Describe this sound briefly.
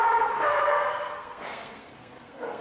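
Dogs vocalizing while they wrestle in play.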